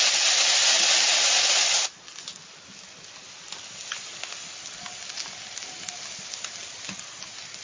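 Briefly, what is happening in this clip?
Fish frying in hot oil in a karai.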